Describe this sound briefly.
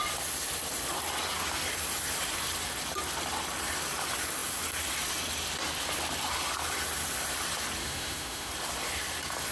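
A metal spoon stirring beef curry in a metal pot, clinking and scraping against the pot while the oil and masala sizzle.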